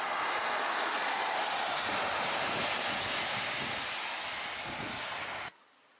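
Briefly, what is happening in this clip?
A vehicle passing on a wet road.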